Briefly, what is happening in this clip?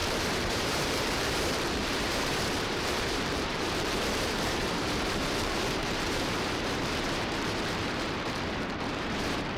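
Wind rushing over the microphone of a motorcycle-mounted camera while riding, mixed with the motorcycle's running engine: a loud, steady rush of noise.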